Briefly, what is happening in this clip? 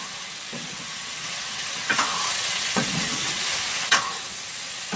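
Vegetables sizzling as they fry in a wok, with a metal spoon stirring and scraping in the pan and a dozen or so sharp clinks of the spoon against the metal.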